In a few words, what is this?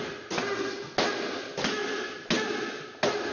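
percussive hits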